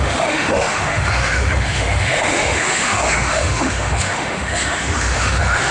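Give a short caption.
Small waves washing in the shallows, with wind rumbling on the microphone and faint voices mixed in.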